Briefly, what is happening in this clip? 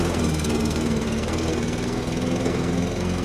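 New Toro Personal Pace walk-behind mower's petrol engine running steadily under mowing load.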